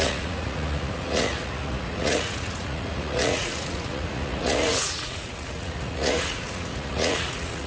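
Honda brush cutter's small four-stroke engine running, its throttle blipped in short surges about once a second over a steady low idle.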